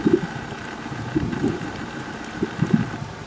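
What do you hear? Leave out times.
Underwater ambience: a steady motor-like hum that breaks off briefly a few times, with scattered low pops and clicks.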